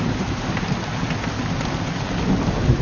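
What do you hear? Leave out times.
Steady rain falling.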